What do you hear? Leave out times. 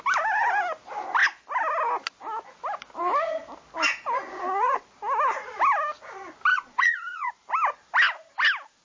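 Very young puppy whimpering and yelping, a continuous string of short, squeaky, wavering cries.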